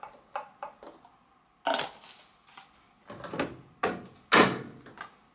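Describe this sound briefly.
Handling sounds of plastic: a series of separate clicks and knocks as a laundry detergent bottle is lifted out of a plastic storage bin, its cap worked, and a washing machine's detergent drawer handled.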